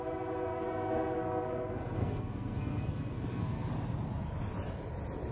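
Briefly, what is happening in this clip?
Diesel locomotive air horn on an empty coal train led by GE AC44CW-type units.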